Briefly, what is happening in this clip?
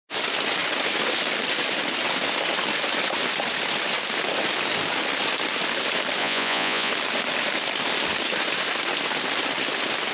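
Heavy rain and hail falling, a dense steady patter of countless small impacts.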